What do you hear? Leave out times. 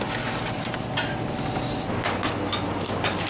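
Metal spatulas clicking and knocking on a teppan griddle.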